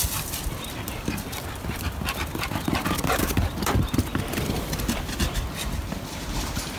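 A rottweiler's paws thudding on dirt and grass as it runs, a faint, irregular run of footfalls that is loudest about three to three and a half seconds in, as the dog passes close by.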